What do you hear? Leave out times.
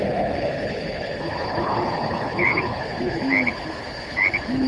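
Nature ambience of frogs croaking, a dense chorus of short low croaks mixed with quick high chirps, over steady high-pitched tones.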